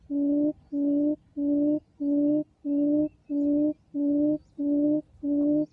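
Recorded field-quail call played through a phone's speaker as a lure: one low, steady hoot repeated evenly, about one and a half times a second.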